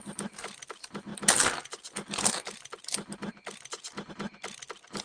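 Clear plastic zip-lock bag crinkling and crackling as it is handled, in a run of quick small clicks with louder rustles about one and a half seconds in and again about a second later.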